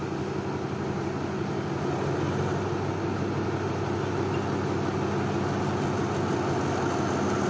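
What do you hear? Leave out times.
Alsthom diesel-electric locomotive running with a steady low engine drone as it hauls a passenger train slowly past. In the latter part, the rushing hiss of the passing coaches rolling by grows stronger.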